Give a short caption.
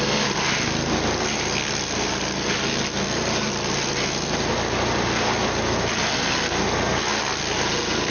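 LASKI F500H stump grinder running at working speed, its cutter wheel grinding into an ash stump. A steady engine note sits under the continuous rasp of the teeth chewing wood.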